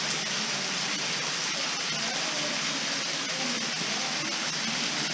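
Steady, even rush of Salmon Creek Falls, a tall, thin waterfall running at low summer flow, spilling onto rock and into the pool at its base.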